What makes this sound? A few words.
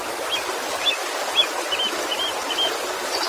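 birds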